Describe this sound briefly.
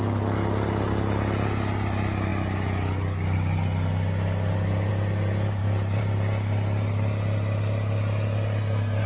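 M920 6x6 semi-tractor's diesel engine running steadily under load as it pulls across a field, a constant low drone.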